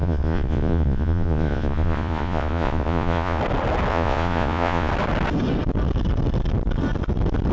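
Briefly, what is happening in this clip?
Loud jet noise from F-16 fighter jets flying overhead, with wind on the microphone.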